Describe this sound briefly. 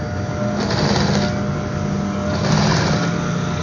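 Industrial sewing machine stitching heavy blue sheeting.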